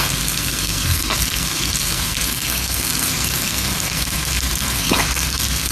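Raw shrimp sizzling steadily in butter and oil in a frying pan, with a few faint clicks.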